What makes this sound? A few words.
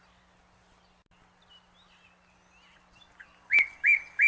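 songbird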